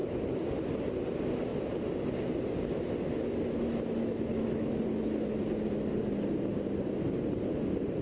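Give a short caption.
Car engine droning steadily at highway speed over heavy road noise.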